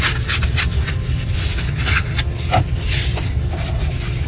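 Paper being handled on a work table: a few light taps and a stretch of rustling and sliding as strips of book page are moved about.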